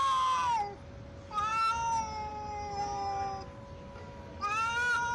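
Young male cat meowing loudly in three long, drawn-out calls: the first rises then falls, the second is the longest and slowly sinks in pitch, and the third comes about four and a half seconds in.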